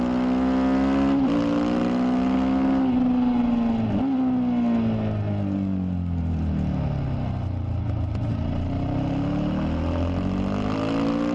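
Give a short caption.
Racing motorcycle engine at full race pace, heard from a camera on the bike's tail. Its pitch climbs hard, drops sharply at each gear change and sweeps down under braking into corners, again and again, over steady wind rush.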